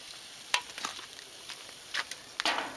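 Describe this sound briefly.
Diced pork fat (salo) tipped into a hot cast-iron skillet and scraped in with a spatula, sizzling and crackling with many sharp pops as it starts to render. A spatula scrapes and clatters against the plate.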